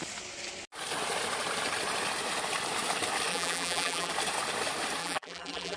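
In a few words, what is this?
water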